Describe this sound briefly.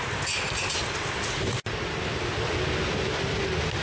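Footballs being kicked and caught in goalkeeper drills.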